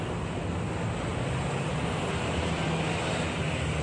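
Steady city street traffic: a continuous drone of vehicle engines and tyres, with a low engine hum and a faint high whine that slowly rises.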